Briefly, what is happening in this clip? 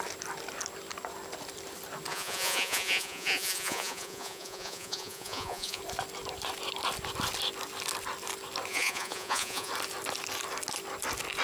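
Alaskan malamute puppy gnawing a raw meaty bone: irregular crunches and cracks of teeth on bone.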